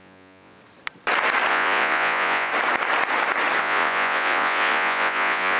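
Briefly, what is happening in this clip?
Audience applauding.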